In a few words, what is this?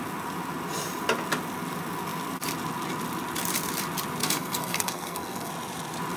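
cooking utensils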